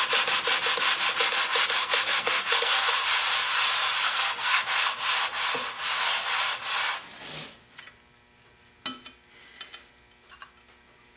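Cast iron sole of an old Record trying plane scrubbed rapidly back and forth over wet/dry sandpaper wetted with cutting fluid, lapping the sole flat in a steady rhythm of strokes. The strokes die away about seven and a half seconds in, followed by a few light knocks.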